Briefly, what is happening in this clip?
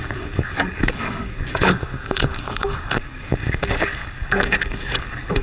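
Hands handling an FPV drone right at its onboard camera's microphone: scattered clicks and knocks over a steady background noise.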